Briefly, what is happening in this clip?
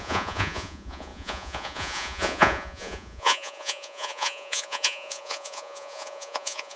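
Clinks, knocks and rattles of bottles, jars and food containers being taken out of a refrigerator and set down.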